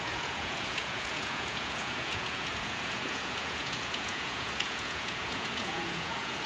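Heavy rain falling steadily on the ground outside.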